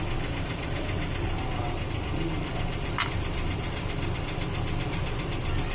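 A steady low mechanical hum, with a single faint click a little over two and a half seconds in from a steel knife cutting dried dates on a plate.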